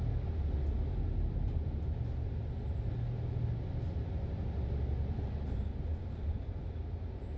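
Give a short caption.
MAN A95 Euro 5 double-decker bus driving along, heard from inside the cabin.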